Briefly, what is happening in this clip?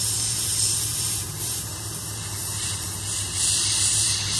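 Airbrush spraying paint at low air pressure, about 10 to 12 psi, as a steady airy hiss. It swells and eases in short passes as the spray is feathered lightly over a stencil.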